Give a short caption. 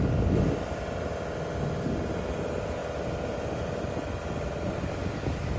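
The diesel engine of a 2004 Bitelli BB632 wheeled asphalt paver runs steadily while the machine drives slowly.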